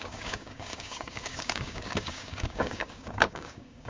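A large printed paper chart crackling and rustling as it is handled and shifted, with irregular crinkles and one sharper crackle about three and a half seconds in.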